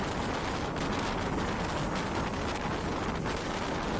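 A Mumbai local train running at speed, heard from inside the coach: a loud, steady rush of wind over the microphone with the rumble of the train on the track beneath it.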